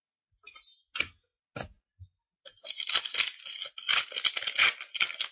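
A few knocks as cards are set down on a tabletop, then the wrapper of a 2015-16 O-Pee-Chee hockey card pack crinkling and crackling as it is torn open, from about two and a half seconds in.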